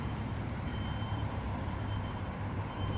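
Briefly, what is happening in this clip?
Heavy construction vehicle running with a low diesel hum while its reversing alarm beeps at a steady, even pace.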